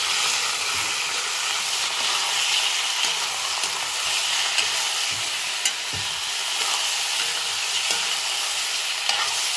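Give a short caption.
Chicken pieces sizzling in hot oil in a black wok while a spatula stirs them.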